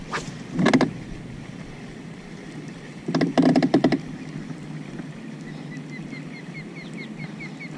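Two short rattling noises, about half a second in and again near the middle, then a bird calling a run of quick, repeated high chirps, about three a second, for the last few seconds.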